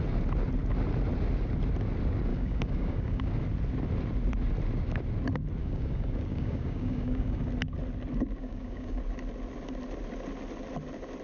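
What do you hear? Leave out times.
Vehicle driving on wet city streets, with steady engine and tyre noise and wind rumbling on the microphone.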